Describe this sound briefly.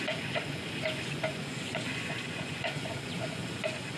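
Water buffalo grazing, tearing off mouthfuls of grass.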